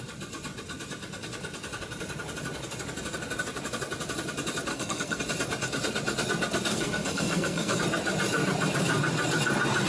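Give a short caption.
Maxitrak R1 7¼-inch gauge live-steam tank locomotive chuffing along the track.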